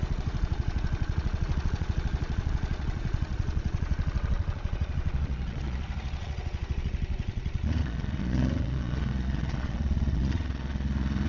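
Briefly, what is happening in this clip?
BMW R27's 250 cc single-cylinder engine idling with a fast, even beat.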